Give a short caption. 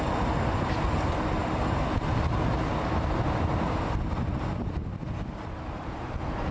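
TriMet MAX light rail train pulling away from the platform on street-running track, its electric traction motors whining up in pitch as it gathers speed over steady wheel-on-rail noise.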